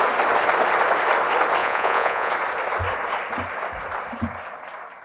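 Audience applauding, with a few faint low thumps, fading out over the last few seconds to silence.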